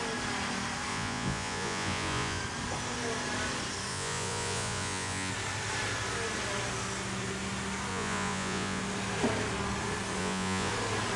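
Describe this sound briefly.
A steady mechanical whir from a running motor.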